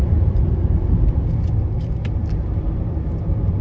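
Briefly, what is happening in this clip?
Road noise inside a moving car's cabin: a steady low rumble of tyres and engine at road speed.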